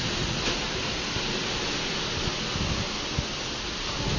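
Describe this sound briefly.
Steady rushing of seawater along a moving cruise ship's hull.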